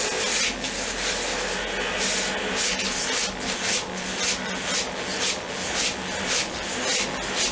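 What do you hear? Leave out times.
StylePro makeup brush cleaner's motor spinning a blush brush in a glass bowl of soapy water, a steady whirring swish.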